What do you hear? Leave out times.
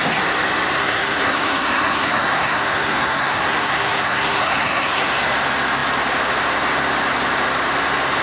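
Massey Ferguson 1105 tractor's six-cylinder diesel engine running steadily while its front loader raises and lowers the bucket.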